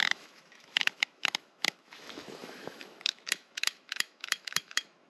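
A pocket lighter being flicked over and over: sharp, scratchy clicks of the flint wheel in two quick runs, struggling to catch and hold a flame.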